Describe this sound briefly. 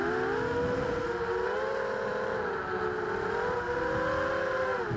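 Brushless motors and propellers of a 250-size FPV racing quadcopter, recorded on board in flight, whining with several close pitches that rise and fall together with the throttle and drop sharply for a moment a few times as it is chopped.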